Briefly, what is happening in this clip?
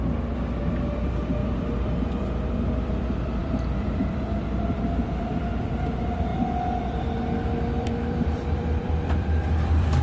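Tokaido Shinkansen bullet train heard from inside the passenger car as it pulls away and gathers speed. The traction motors' whine rises slowly in pitch over a steady low rumble.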